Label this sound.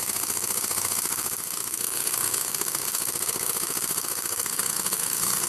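flapping-wing robot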